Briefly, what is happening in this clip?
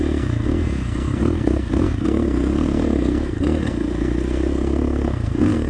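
2019 KTM 450 single-cylinder four-stroke dirt bike engine running on and off the throttle while riding rocky single track, with rocks and gravel clattering under the tyres.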